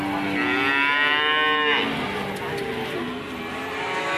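Cattle mooing: one long, loud moo over the first two seconds, its pitch rising toward the end, followed by fainter moos from other cattle.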